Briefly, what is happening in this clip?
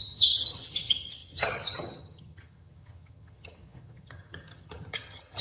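Young monkey squeaking in short, high-pitched chirps, in two bouts.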